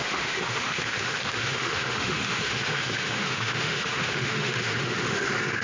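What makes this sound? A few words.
spring water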